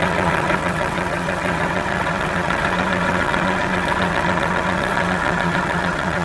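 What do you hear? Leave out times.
Sewing machine running at a steady speed, stay stitching a seam in cotton fabric, with a steady hum and a rapid even ticking of the needle.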